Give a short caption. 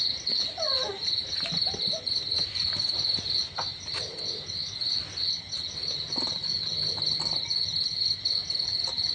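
A chorus of night insects chirping: a steady, high, rapidly pulsing trill. Over it come a few faint clicks and soft handling noises.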